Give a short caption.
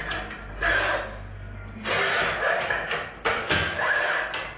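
Manual tile cutter at work on a black tile: clicks and scrapes as the tile is set against the fence.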